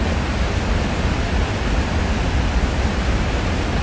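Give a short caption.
Steady, even rush of a large waterfall, with a deep low rumble under the hiss of falling water.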